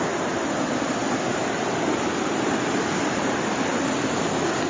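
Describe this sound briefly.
Rushing floodwater of a swollen, muddy river in spate: a steady, dense noise of churning water.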